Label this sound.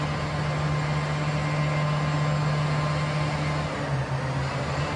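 crane engine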